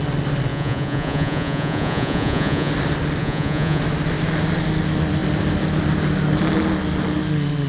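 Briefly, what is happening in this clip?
A mini tricopter's three electric motors and propellers, heard from the camera on board, whining steadily with a rushing of air, the pitch rising and falling with the throttle.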